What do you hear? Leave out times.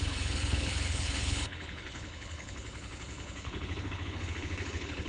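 Auto-rickshaw engine running as the rickshaw drives along the road, heard from inside with road and wind noise.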